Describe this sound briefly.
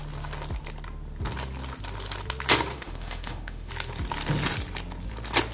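Plastic poly mailer bag being torn open and crinkled by hand.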